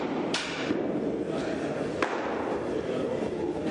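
A pitched baseball smacking into a catcher's mitt about half a second in, then another sharp pop of a ball into a glove a little after two seconds, over steady indoor facility noise.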